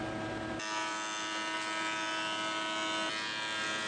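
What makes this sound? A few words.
planer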